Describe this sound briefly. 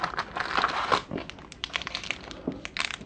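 Crinkling and rustling of a wax trading-card pack wrapper as a pack is pulled from the box and handled.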